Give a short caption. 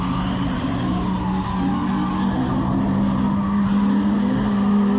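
Drift car's engine held high in the revs.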